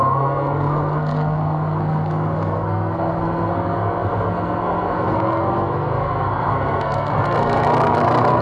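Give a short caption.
Engine of an open-cockpit sports car heard on board at speed, its pitch rising and falling repeatedly as it accelerates, changes gear and lifts off, with a rush of wind and road noise over the open cockpit.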